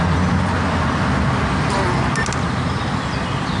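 Steady outdoor background: a low hum with a faint hiss over it, and a few faint clicks about halfway through.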